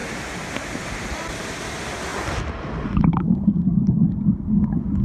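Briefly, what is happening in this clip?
Fast water of a waterfall cascade rushing close-up over rock.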